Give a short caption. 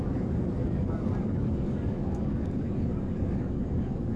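Airliner cabin ambience.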